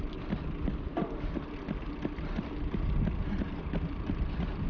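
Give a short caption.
Running shoes striking asphalt in a steady rhythm of footfalls, over a low rumble of wind on the microphone.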